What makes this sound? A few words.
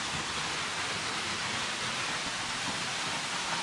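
waterfall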